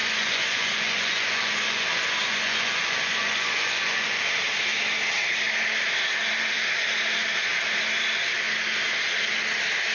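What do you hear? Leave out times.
Double-blade edging saw (MADREW DCKWW 10/15) running steadily, with a constant machine drone and a low hum that throbs at a slow, even beat.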